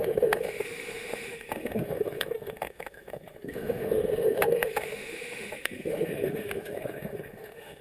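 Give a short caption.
Scuba diver breathing through a regulator.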